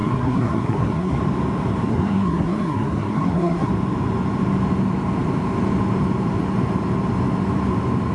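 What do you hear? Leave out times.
Steady cabin noise inside a Boeing 737-800 airliner during descent: the roar of its CFM56 turbofan engines and the airflow over the fuselage, with a low hum and a higher tone held steady over it.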